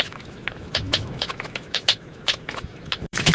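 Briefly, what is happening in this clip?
Kitchen knife chopping vegetables on a cutting board.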